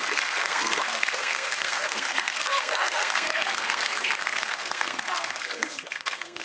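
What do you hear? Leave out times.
Studio audience applauding and cheering, with many voices shouting and whooping over steady clapping.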